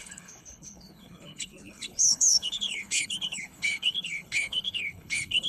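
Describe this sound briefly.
Tledekan gunung (blue flycatcher) singing. A fast trill comes first.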